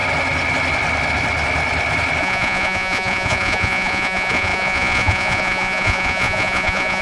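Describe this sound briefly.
Drag race car's engine idling, heard from inside its caged cabin.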